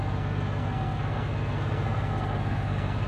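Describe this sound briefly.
Farm tractor engine running steadily, with a low hum and a fast, even firing pulse.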